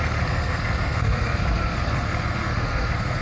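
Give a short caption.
A 5.9L 24-valve Cummins inline-six turbodiesel in a Dodge Ram 2500 idling steadily with diesel clatter.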